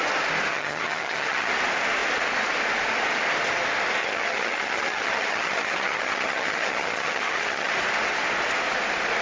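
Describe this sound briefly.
Audience applauding steadily.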